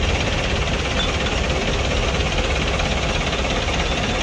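Steady low rumble of an engine running, with no distinct knocks or strikes.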